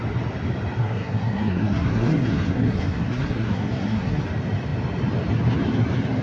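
Freight train of open-top gondola wagons rolling past close by: a steady rumble of steel wheels on the rails.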